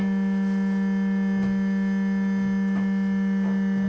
Sound Room In Marjaniemi, Hailuoto, Finnland - line tilt installation 03
Hailuoto, Finland, 24 May 2012